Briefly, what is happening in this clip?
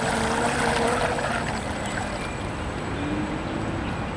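Small electric outrunner motor of a radio-controlled PT50 hydrofoil boat model running, a faint whine that comes and goes over a steady outdoor noise of water and wind.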